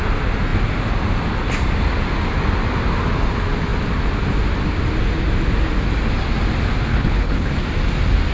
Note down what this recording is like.
Walking through the park, Frogs sound, Tennis sounds